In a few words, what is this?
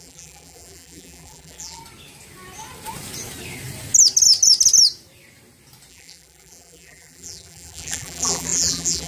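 songbird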